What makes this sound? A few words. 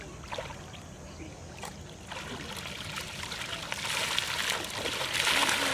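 pouring water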